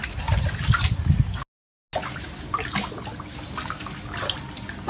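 Water splashing and sloshing in a plastic basin as a long-handled bath puff is swished through it and rubbed over a baby monkey in the water. The sound cuts out completely for about half a second just before two seconds in, then the splashing resumes more softly.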